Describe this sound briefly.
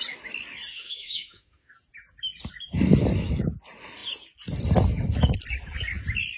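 Small birds chirping and twittering in quick, busy phrases.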